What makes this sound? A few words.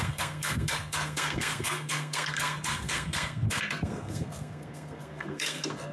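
metal clicking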